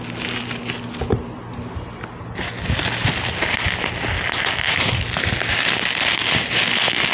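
Plastic bubble wrap and a courier mailer bag crinkling and crackling as they are cut and pulled open close to the microphone, with one knock early on and dense crackling from about two and a half seconds in.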